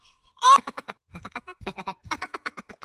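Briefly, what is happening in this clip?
Baby giggling.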